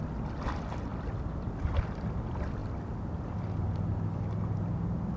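A distant motor's steady low hum, growing a little stronger in the second half, under wind on the microphone, with a few faint clicks.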